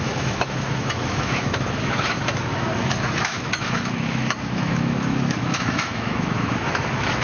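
Hot oil sizzling as a Thai omelette deep-fries, over a steady low hum of street-stall bustle, with sharp clicks of metal utensils now and then.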